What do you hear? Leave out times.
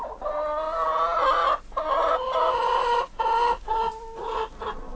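Several hens clucking and calling together in a coop, with overlapping drawn-out calls and scattered short clicks.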